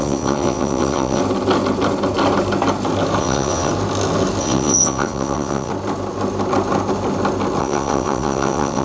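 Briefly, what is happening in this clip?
Bench drill press running with a thin bit, boring a series of small holes through a round board.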